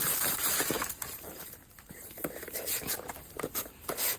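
Plastic packaging crinkling and rustling in irregular strokes, with a few light taps, as parcels and boxes are handled.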